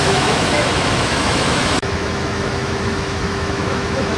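Steady mechanical drone of fire-apparatus engines and the lighting truck's generator running. About two seconds in an abrupt edit switches to a slightly quieter drone carrying a steady low hum.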